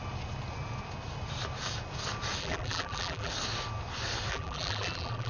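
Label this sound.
rag wiping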